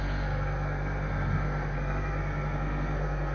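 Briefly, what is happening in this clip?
2005 New Holland TC40A compact tractor's diesel engine running steadily.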